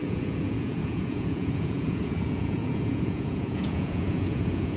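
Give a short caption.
Wind buffeting the microphone: a steady low rumble with no break.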